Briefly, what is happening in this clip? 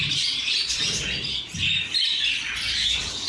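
Budgerigars chirping and chattering continuously in many short, high calls, with a low hum underneath at times.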